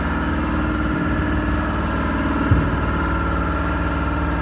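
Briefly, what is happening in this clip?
NikMann TF-v63 automatic edgebander running, its motors giving a steady low hum under a steady high whine.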